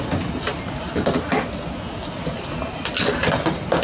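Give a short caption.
Irregular clicks and knocks of hollow plastic play balls and a small cardboard box being handled and grabbed at.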